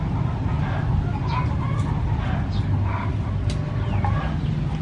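Chickens clucking repeatedly, with a few short scrapes of a knife peeling a carrot.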